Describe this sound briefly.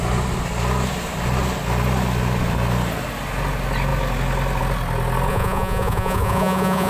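JCB 3DX backhoe loader's diesel engine working under load as the front bucket pushes and levels soil.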